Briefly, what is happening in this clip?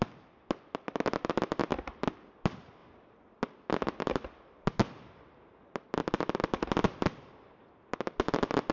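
Aerial firework shells bursting in a display. Single sharp bangs alternate with dense, rapid volleys of reports, with a few short lulls between salvos.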